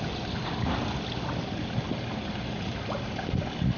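Water from a small indoor pond stream trickling steadily over rocks, with a couple of faint knocks near the end.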